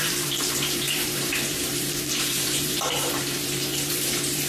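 Buffalo fish frying in hot grease in a pan, sizzling steadily with small crackles and pops, and one louder click about three seconds in. A steady low hum runs underneath.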